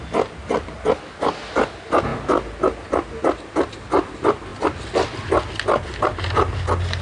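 Long-bladed dressmaking scissors snipping through pattern paper in steady strokes, about three cuts a second. A low steady hum comes in about five and a half seconds in.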